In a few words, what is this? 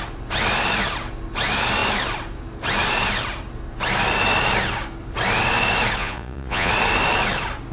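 food processor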